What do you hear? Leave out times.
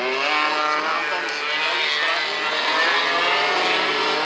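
Several rallycross cars racing on a loose dirt track, their engines revving up and falling back again and again through gear changes and corners, over a hiss of tyres on gravel. The sound swells and fades as the cars come near and pull away.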